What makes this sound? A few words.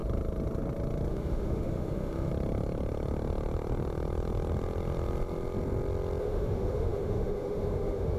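mini bike engine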